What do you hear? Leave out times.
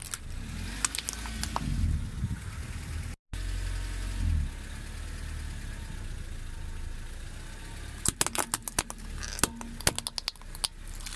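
Plastic LED tea-light candles cracking and snapping under a slowly rolling car tyre, in scattered sharp cracks with clusters of crackling, over the low steady hum of the car's engine idling.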